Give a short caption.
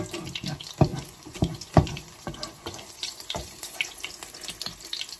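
Okra-and-egg omelette frying in shallow hot oil in a pan.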